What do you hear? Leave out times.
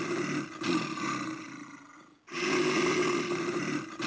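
Brown bear roaring.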